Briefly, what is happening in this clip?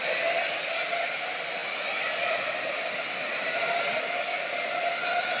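Several radio-controlled race cars lapping a track, their motors making high-pitched whines that overlap and rise and fall in pitch as the cars speed up and slow down.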